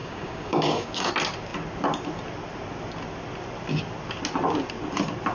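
A sharp knock about half a second in, followed by a few lighter clicks and taps and later scattered faint ones: a cable and its plug being handled and put behind a TV on a wooden cabinet.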